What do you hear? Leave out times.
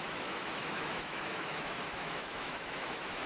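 Heavy rain pouring down steadily in a nor'wester (kalbaishakhi) storm, an even rushing hiss of water on the road.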